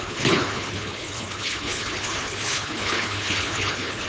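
Steady background hiss with a low hum, a single sharp knock about half a second in, then faint snips of grooming scissors trimming a Welsh Terrier's head coat.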